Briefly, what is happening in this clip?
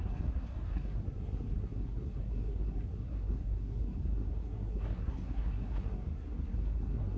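Steady low rumble of a large car ferry under way, with wind buffeting the microphone on the open deck.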